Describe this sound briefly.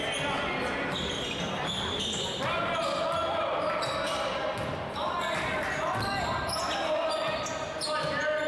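Basketball being dribbled on a hardwood gym floor, with repeated bounces, under constant voices of players and spectators calling out, in a large echoing gymnasium.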